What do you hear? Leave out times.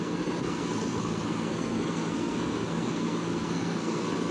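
JCB 3DX backhoe loader's diesel engine running steadily while the backhoe arm digs and lifts mud.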